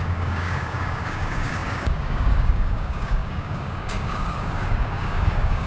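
Double-stack intermodal container train rolling past: a steady low rumble of wheels on rail, with a couple of faint clicks.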